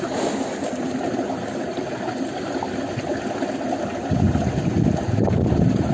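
Wind rumbling on the microphone: steady at first, then gusting harder from about four and a half seconds in, with one sharp bump about five and a half seconds in.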